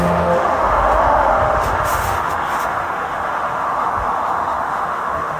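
Steady outdoor background noise with an uneven low rumble. About halfway through, a faint series of short rising high chirps begins, about three a second.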